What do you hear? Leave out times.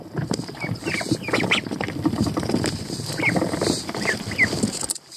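Pekin ducklings scuffling and rustling right against the microphone in wood-shavings bedding, with many sharp taps and a few short peeps.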